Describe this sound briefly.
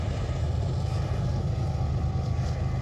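Freight train passing, led by its diesel locomotives.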